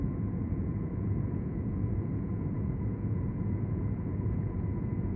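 Steady cabin noise of a jet airliner on its approach to land, a low rumble of engines and airflow heard from a window seat, with a thin steady whine above it.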